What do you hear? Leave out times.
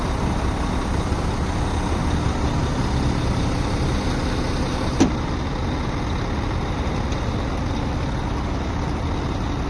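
Forklift engine running steadily at close range.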